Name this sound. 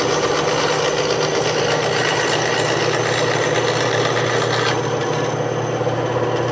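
bandsaw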